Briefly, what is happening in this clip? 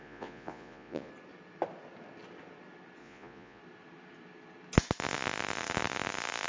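A few light clicks.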